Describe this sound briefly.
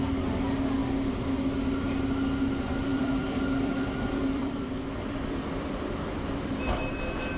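Inside a metro train car: a steady electric hum as the train pulls into a station and comes to a stop.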